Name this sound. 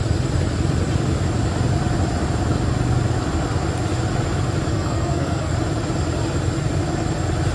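ambient rumble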